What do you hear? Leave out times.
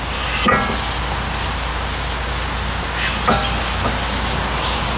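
Paper towel rubbing over a brake rotor as it is wiped down with brake cleaner. Two sharp knocks.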